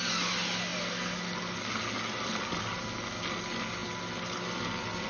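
Engine-driven wood chipper running steadily under load as it is fed, a continuous mechanical drone with a low hum and a whine that slides down in pitch in the first second.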